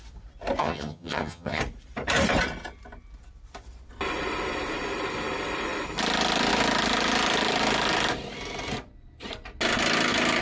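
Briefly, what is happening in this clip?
A power impact wrench undoing bolts, run in short trigger bursts that start and stop abruptly several times. Between the bursts come clicks and a few sharp metal clanks from tools and loose parts.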